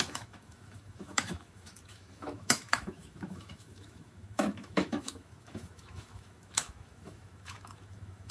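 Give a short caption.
A spoon stirring thick, mayonnaise-coated macaroni salad in a bowl.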